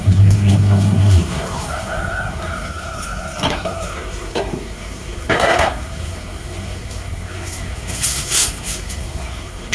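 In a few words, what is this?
dishes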